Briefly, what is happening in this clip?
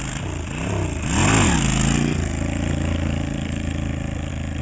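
A rephased Yamaha XS650 parallel-twin motorcycle, its crank reset from 360° to about 270°, being ridden up the street.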